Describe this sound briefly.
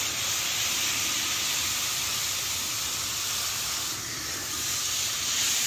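Water hissing from a garden hose spray nozzle as it jets onto an air conditioner's condenser coil fins, rinsing off foaming coil cleaner.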